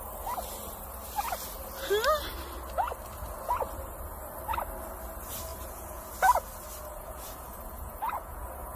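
Domestic turkey hen giving short, soft chirps, about one a second, some in quick pairs, while pecking in raked grass.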